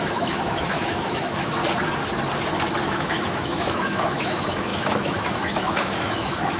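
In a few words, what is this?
insects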